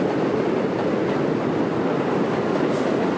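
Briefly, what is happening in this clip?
New York City subway train running past on a steel bridge.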